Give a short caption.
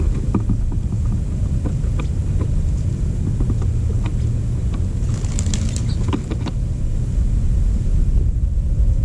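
Steady low wind rumble on a ground-level action camera's microphone.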